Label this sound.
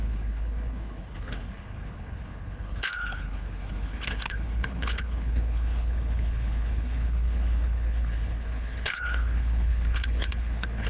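air rifle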